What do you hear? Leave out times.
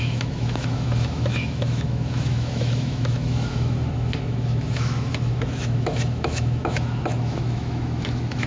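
A steady low hum throughout, with scattered light clicks, taps and scrapes from hand work around a door frame.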